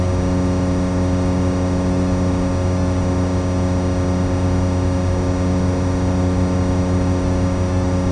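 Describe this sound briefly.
Steady electrical hum made of several low tones stacked together, unchanging throughout. It is the kind of buzz an analog FPV goggle recording carries on its audio track.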